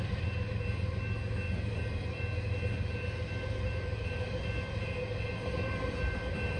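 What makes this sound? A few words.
freight train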